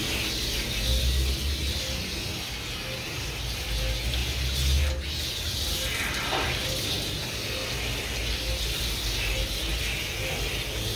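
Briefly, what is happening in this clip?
Water running from a garden hose over a small dog and splashing onto a concrete floor, a steady hiss.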